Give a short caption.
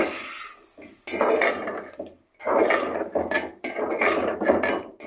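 A long steel spoon scraping and stirring in an aluminium cooking pot, mixing beef with tomatoes and yogurt.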